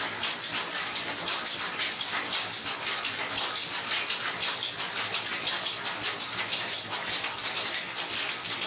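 Saree weaving loom running, its shuttle and beater clacking in a steady rhythm of about two to three knocks a second.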